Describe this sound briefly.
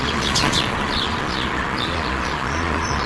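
Small birds chirping over and over, quick high downward notes, over the low, steady diesel rumble of a departing Class 170 Turbostar multiple unit, which slowly fades as it pulls away.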